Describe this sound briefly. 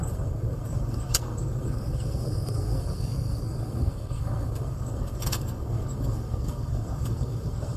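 Scattered light clicks and clinks of handling as someone climbs an aluminium stepladder and holds a cardboard stencil to wooden siding, over a steady low rumble.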